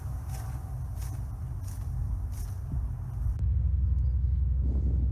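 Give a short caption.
A leafy branch carrying a honeybee swarm is shaken over an open hive box: about six brief rustles at a steady pace, over a low rumble.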